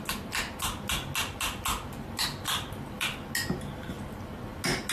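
Metal spoon clicking against the side of a bowl as guacamole is stirred, about three or four clicks a second. The clicks pause about three and a half seconds in, then come back with two louder knocks.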